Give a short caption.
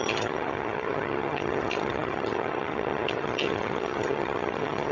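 Steady outdoor hiss with a faint hum, broken by a few sharp clicks and knocks.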